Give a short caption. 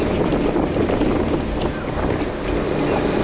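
Wake boat running at speed: steady engine drone mixed with the rush of its wake and spray, with wind buffeting the microphone.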